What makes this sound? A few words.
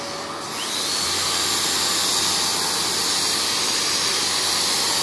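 vacuum cleaner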